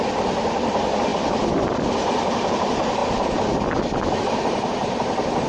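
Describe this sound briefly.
Train running at speed, heard from aboard.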